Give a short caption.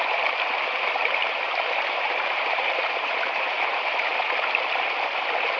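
Small woodland stream splashing and trickling over rocks in a little cascade, a steady light rush with no deep rumble.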